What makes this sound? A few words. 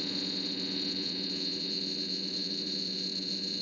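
vacuum pump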